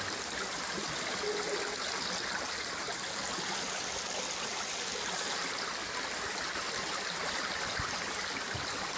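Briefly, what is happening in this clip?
A small river runs steadily through the concrete pipes under a culvert bridge, making an even, continuous rushing of water.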